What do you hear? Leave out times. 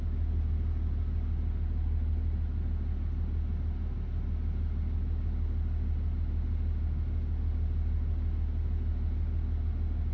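KiHa 40 diesel railcar's engine idling steadily while the car stands at the platform before departure, heard from inside the passenger cabin as a deep rumble with a faint steady hum above it.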